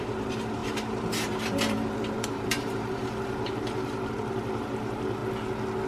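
Oven running with a steady low hum, with scattered light clicks.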